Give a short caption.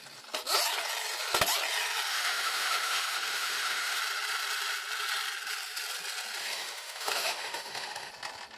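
Friction motor of a vintage Taiyo tin Coca-Cola truck toy whirring loudly with a rattling grind as its wheels are spun up, preceded by a few light clicks.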